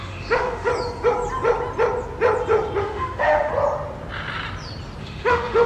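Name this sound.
dog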